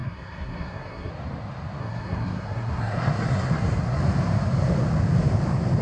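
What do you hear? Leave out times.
Airbus A320-family airliner's jet engines just after touchdown.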